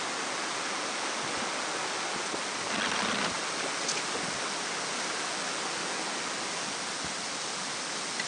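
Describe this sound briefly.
Water rushing steadily through a single open canal lock sluice (paddle) as the lock chamber fills or empties, a continuous even rush that swells slightly over time.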